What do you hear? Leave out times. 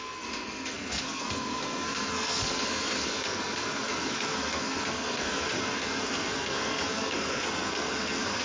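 Diesel air heater running steadily: a continuous hum of its fan and burner with a thin steady whine.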